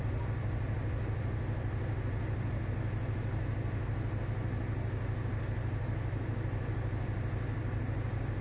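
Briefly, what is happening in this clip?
Diesel engine of a passenger train standing at the platform, running steadily at idle: a loud, even low hum that does not change.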